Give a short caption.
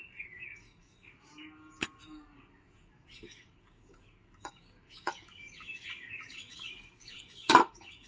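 Small birds chirping in the background over light clicks and taps of a wooden rolling pin working roti dough on a wooden rolling board.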